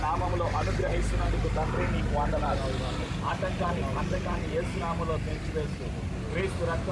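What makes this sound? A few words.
speech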